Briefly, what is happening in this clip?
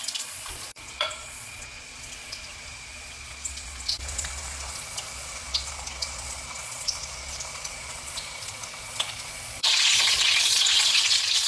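Batter fritters frying in shallow oil in a frying pan, a steady sizzle with light clicks of a fork against the pan.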